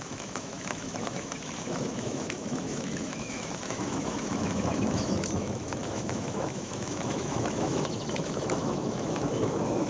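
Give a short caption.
Thunder rumbling in long rolls that swell and fade several times, over steady rain.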